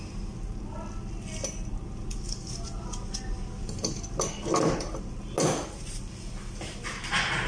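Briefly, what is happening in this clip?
Aluminium lamp-housing parts of a Pentax EPK-i7010 video processor being handled and set down on a countertop: scattered clinks and knocks.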